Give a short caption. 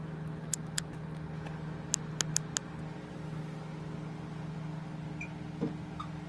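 Steady electrical hum from the band's gear.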